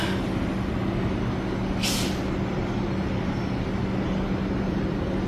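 Steady low hum with a low rumble underneath, and one short hiss about two seconds in.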